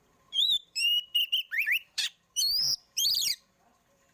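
Oriental magpie-robin (kacer poci) singing a loud phrase of clear whistled notes with rising and falling slides, broken by a couple of harsh rasping notes. It starts about half a second in and lasts about three seconds.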